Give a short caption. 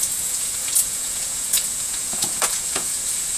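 Garlic sizzling in oil in a metal wok over a gas burner, with a metal spatula scraping and clinking against the wok as it is stirred.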